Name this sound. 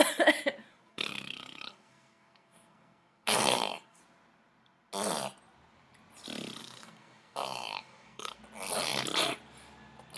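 baby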